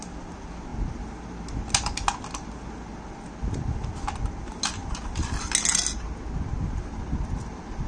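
Sharp plastic clicks from handling a wireless mouse as it is turned over and its underside opened to take out the USB receiver: a few clicks about two seconds in, then a quick rattle of clicks near six seconds, over a low background rumble.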